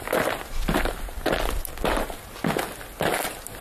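Footsteps: a series of short, sharp steps, roughly two a second at an uneven pace.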